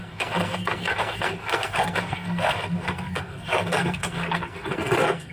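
Hand tools clinking and rattling as they are picked through in a small box, many short irregular clicks with a sharper clatter near the end.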